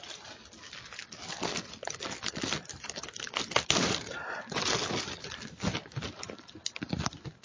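Irregular rustling and crinkling close to the microphone, with fabric and hands rubbing against the handheld phone.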